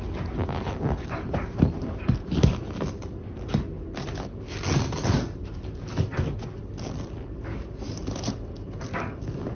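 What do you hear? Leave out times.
A fabric sofa slipcover rustling and rubbing as it is tugged and smoothed over the cushions, in irregular strokes with a few sharp clicks.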